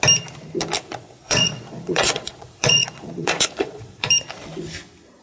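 Click-type torque wrench on the wheel's lug nuts, ratcheting and then giving a sharp metallic click each time it reaches its set 100 foot-pounds, four times about a second and a half apart.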